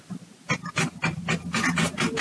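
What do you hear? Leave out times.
Bristle brush scrubbing and dabbing oil paint onto a stretched canvas.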